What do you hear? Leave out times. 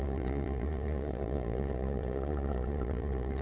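Jabiru light-sport aircraft engine and propeller idling steadily while taxiing, heard from inside the cockpit.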